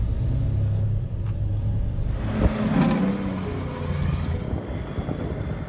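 Diesel semi-truck engine running with a steady low drone. About two seconds in, a louder rushing surge as a big rig accelerates hard, then it eases off.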